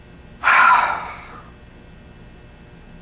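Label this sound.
breath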